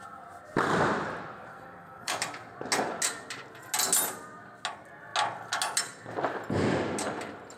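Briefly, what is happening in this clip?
Diwali firecrackers going off.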